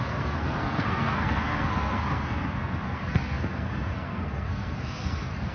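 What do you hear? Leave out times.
A car passing on the road.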